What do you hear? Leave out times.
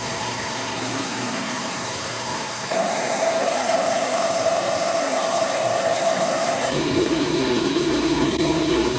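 Beaumont Metal Works 2x72 belt grinder with a 240-grit ceramic belt on the small-wheel attachment, running with a steady whine, grinding titanium knife-handle parts.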